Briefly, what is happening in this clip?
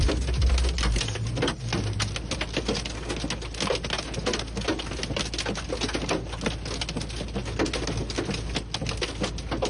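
Hail hitting a car's windshield and roof, heard from inside the cabin: a dense, irregular rattle of hard clicks over a low steady hum.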